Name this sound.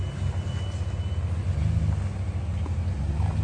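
jeep engine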